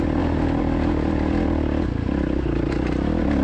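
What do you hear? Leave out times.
Yamaha WR450F dirt bike's single-cylinder four-stroke engine running under way on a gravel track, its note rising and falling repeatedly.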